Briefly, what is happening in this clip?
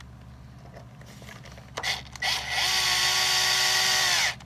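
Power drill driving a screw into a shoe's heel.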